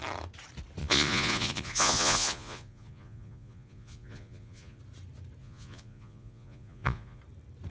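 A deck of playing cards being shuffled, two loud shuffles about half a second in, followed by soft card flicks and a couple of sharp taps near the end as cards are dealt onto a cloth-covered table.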